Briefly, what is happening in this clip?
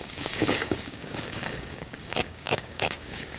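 Small eyebrow scissors snipping close to the microphone.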